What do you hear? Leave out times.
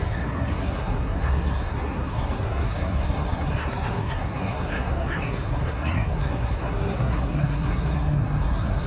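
A chorus of American robins calling and singing as they gather to roost.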